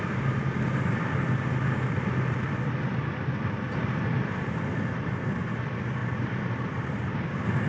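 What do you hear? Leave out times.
Steady drone of tyres and engine heard from inside a moving car's cabin at highway speed.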